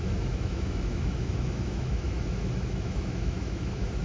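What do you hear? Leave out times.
Ford Fiesta driving at steady speed, heard from inside the cabin: a constant low rumble of tyre and engine noise that does not change.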